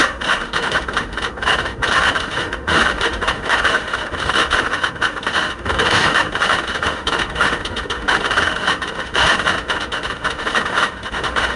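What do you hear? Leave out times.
A camera loose in a bicycle's front basket, rattling as the bike rides over the road: continual irregular knocks and clatter over steady road noise.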